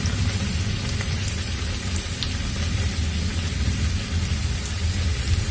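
Bhatura deep-frying in hot oil in a kadai: a steady sizzling and bubbling with a few sharp crackles, over a low steady hum.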